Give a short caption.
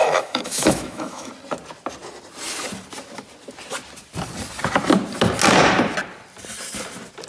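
Hands working a plastic jet-ski gauge cluster and its wiring connector loose from the dash: irregular plastic clicks, knocks and rubbing.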